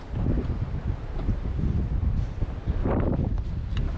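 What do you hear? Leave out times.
Wind buffeting the microphone.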